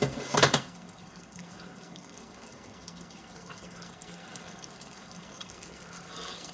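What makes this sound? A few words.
spatula and pan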